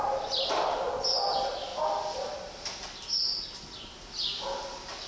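Animal cries: short, high-pitched cries that fall in pitch, mixed with fainter whines, recurring about once a second.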